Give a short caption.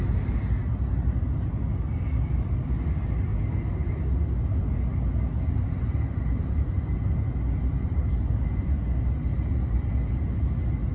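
Shinkansen bullet train running at speed, heard inside the passenger car: a steady low rumble with a faint high whine over it.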